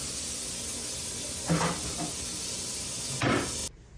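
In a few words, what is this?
knock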